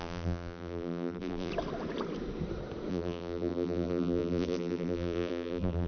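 Surf washing over a rocky shore, with wind buffeting the microphone; the noise swells louder about halfway through, and a few faint ticks sound over it.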